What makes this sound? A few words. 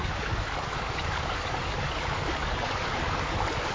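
fountain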